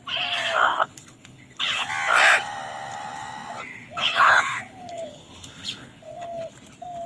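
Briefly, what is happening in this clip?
A flock of house crows calling.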